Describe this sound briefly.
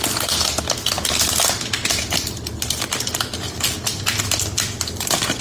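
Foil trading-card pack wrapper crinkling and crackling in irregular clicks as fingers work at its sealed end to open it.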